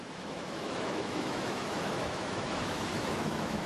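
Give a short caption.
Friction car wash in full cycle: a spinning multicoloured side brush scrubbing the car's body while water sprays on the car, a steady loud wash of noise.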